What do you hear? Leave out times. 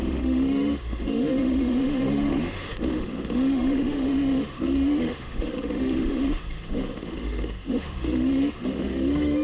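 Dirt bike engine being ridden off-road, its revs rising and falling over and over as the throttle is opened and shut.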